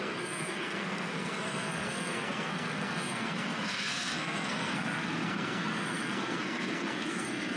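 London Underground train running along the track with a steady rumble, and a brief hiss about three and a half seconds in.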